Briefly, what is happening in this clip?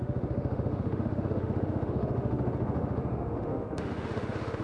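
Motorcycle engine running steadily under way, with a fast, even exhaust beat.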